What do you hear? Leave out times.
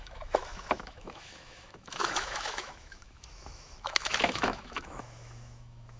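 A hooked smallmouth bass splashing at the surface beside a kayak as it is landed, in several separate bursts of splashing.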